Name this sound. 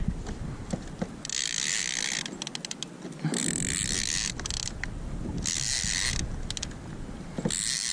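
fishing reel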